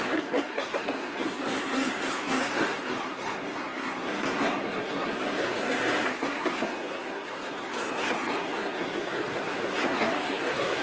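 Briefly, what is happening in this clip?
Intermodal freight cars rolling past close by: steel wheels on rail in a steady rushing clatter, with repeated clicks as wheel sets pass over rail joints.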